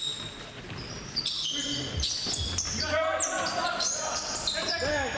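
Basketball bouncing on a hardwood gym floor: a few dull thumps from about halfway through and again near the end, with the echo of a large gym hall.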